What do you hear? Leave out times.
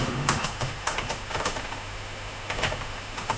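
Computer keyboard typing: an irregular run of key clicks as a short title is typed in.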